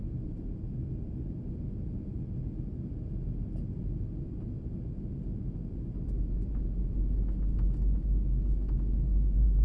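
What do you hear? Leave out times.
Airliner cabin noise from a window seat.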